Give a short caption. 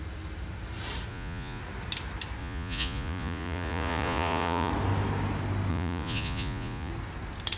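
Socket ratchet wrench clicking in short, irregular runs, with metal tool clinks, as a new spark plug is snugged down in the cylinder head.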